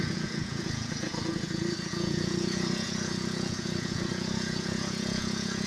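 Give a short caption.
ATV (quad bike) engines running steadily while being ridden, the engine note wavering a little with the throttle.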